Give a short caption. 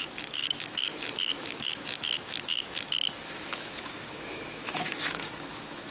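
Antique Vacheron Constantin pocket-watch movement, cased as a wristwatch, ticking close to the microphone.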